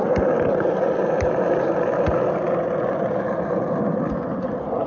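Skateboard wheels rolling over rough asphalt, a loud steady roar heard up close, with scattered sharp knocks. The roar dips briefly near the end and then picks up again.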